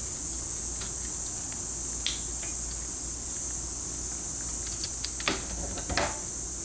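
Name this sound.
shop noise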